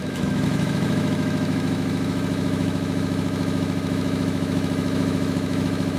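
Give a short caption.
A 1957 Harley-Davidson Panhead V-twin idling through a vintage muffler with a low, thick exhaust note.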